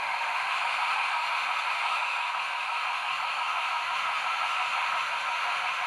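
Three HO-scale Intermountain GP10 model diesel locomotives running together along the track: the steady diesel engine sound of their sound decoders, thin and without bass from their small speakers, over light wheel-on-rail clatter.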